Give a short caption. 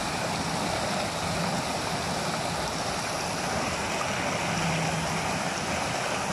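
Steady rush of flowing water.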